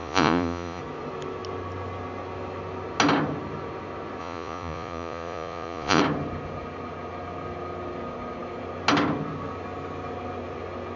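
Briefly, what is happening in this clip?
Hüdig Iromat II TD hose-reel irrigator's drum drive.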